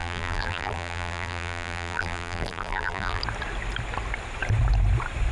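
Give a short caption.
Stream water gurgling and crackling as heard under water.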